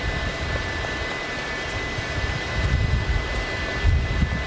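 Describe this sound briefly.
Outdoor traffic noise with the low, steady running of bus engines; the hum shifts in pitch and level a few times.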